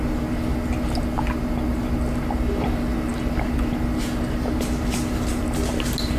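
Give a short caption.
Close-miked drinking and swallowing from a plastic cup.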